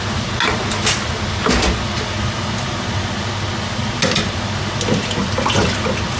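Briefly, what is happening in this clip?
Wooden spatula stirring vegetables in a stainless steel pot, knocking and scraping against the metal a few scattered times.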